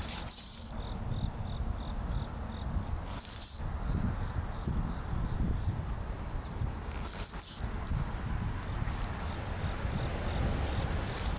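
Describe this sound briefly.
Insects calling: a steady high-pitched chorus.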